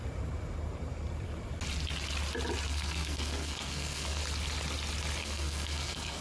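Shrimp, garlic and vegetables sizzling and crackling in hot oil on a griddle pan, starting about two seconds in. A single sharp knock sounds about halfway through.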